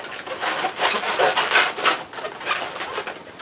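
Inflated latex modelling balloons (260 size) squeaking and rubbing against each other as they are twisted and the clear handle balloon is pushed in between the pinched bubbles of the mug. The squeaks come thick and irregular, then die away near the end.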